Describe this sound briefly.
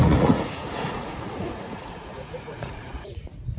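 A person jumping into a pond.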